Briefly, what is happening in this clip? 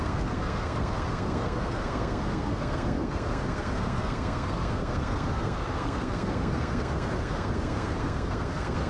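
Steady wind and road noise from a moving vehicle, an even rush that stays at the same level throughout.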